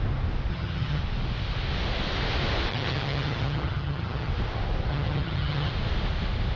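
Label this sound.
surf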